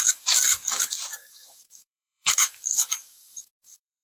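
Footsteps crunching through grass and dry leaves: a quick run of steps in the first second and a half, then a few more a little past the middle.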